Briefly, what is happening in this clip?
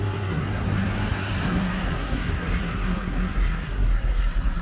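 Street traffic.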